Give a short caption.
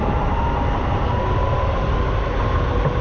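ÖBB 4024 Talent electric multiple unit accelerating away from a station. Several whining tones from the electric traction drive climb steadily in pitch as speed builds, over a growing rumble of wheels on rail.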